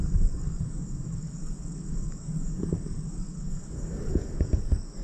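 A steady high-pitched insect chorus, with a few faint soft knocks.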